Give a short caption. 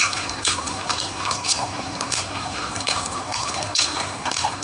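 Close-miked eating of sea snails: irregular wet clicks, smacks and chewing as the meat is pulled from the shells with the fingers and eaten.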